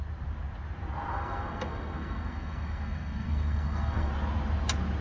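Handling noises as a van door mirror is pushed into place, with two sharp clicks, a faint one about one and a half seconds in and a louder one about four and a half seconds in, over a steady low rumble.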